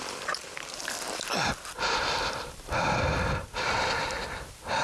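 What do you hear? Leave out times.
A helmeted rider breathing hard in and out close to the microphone, a run of long breaths with short gaps between them, as he catches his breath after a crash.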